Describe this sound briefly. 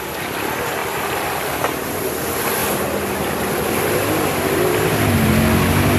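Honda Pioneer 1000-5 side-by-side's engine pulling hard as the machine ploughs through a mud hole, with water and mud splashing and sloshing around the wheels.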